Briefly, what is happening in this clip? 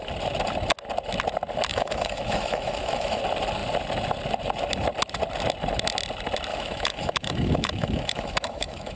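Bicycle rolling over a rough dirt and gravel track, tyres rumbling and the bike rattling, with wind buffeting the microphone.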